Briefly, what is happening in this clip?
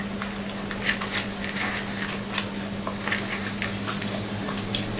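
Close-up eating sounds: a wooden spoon scraping and tapping inside a paperboard food bucket, mixed with chewing and lip smacks. They come as many irregular sharp clicks and taps over a low steady hum.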